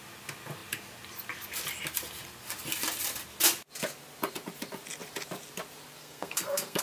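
Soft irregular taps and light slaps of challah dough strands being lifted, crossed and laid down on a countertop during braiding. The sound cuts out for an instant about three and a half seconds in, and a voice starts near the end.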